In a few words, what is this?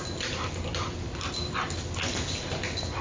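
dog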